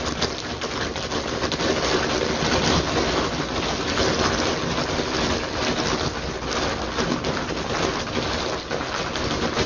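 Plastic snack bag crinkling and rustling as it is squeezed and handled close to the microphone: a loud, dense crackle that never lets up.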